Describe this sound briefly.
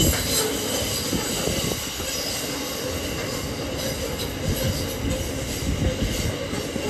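Grain hopper wagons of a freight train rolling past on steel rails: a steady rumble with a high wheel squeal and occasional knocks from the wheels.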